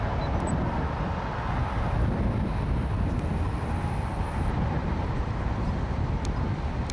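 Steady low rumble of BNSF diesel-electric freight locomotives moving slowly at the head of their train, with a few faint clicks near the end.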